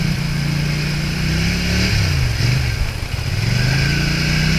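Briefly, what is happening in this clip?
Can-Am quad (ATV) engine running under throttle on a rough climbing trail. Its pitch rises and falls with the throttle and dips sharply several times as it eases off.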